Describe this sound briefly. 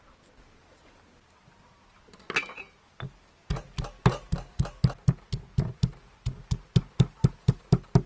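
Stone pestle pounding garlic and dried red chili in a stone mortar.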